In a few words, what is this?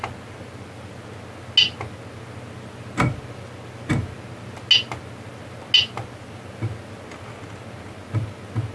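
3D printer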